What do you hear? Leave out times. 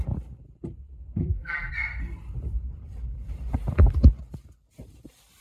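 A person crawling over attic joists and insulation while working a catch pole: irregular rustling and scraping with low handling rumble.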